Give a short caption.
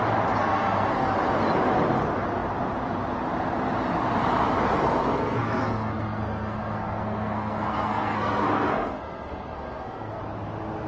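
Motorway traffic: lorries and cars passing one after another, a steady tyre rush with the low hum of heavy diesel truck engines rising and fading as each vehicle goes by.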